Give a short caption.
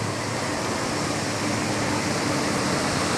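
Steady low machinery drone under a broad rushing noise.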